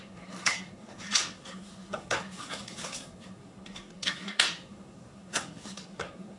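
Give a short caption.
Irregular clicks and clacks of small sealed lead-acid batteries, plastic pieces and wire connectors being handled and seated in a metal UPS battery tray.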